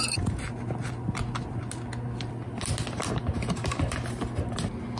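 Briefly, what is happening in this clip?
Wire balloon whisk beating a wet cake batter in a glass mixing bowl.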